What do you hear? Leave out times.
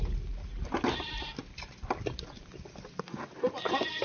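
Bleating from the family's small livestock.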